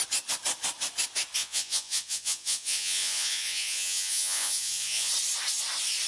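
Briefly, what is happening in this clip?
Small hand wire brush scrubbing rust off a steel garage wall panel, a dense scratchy scraping.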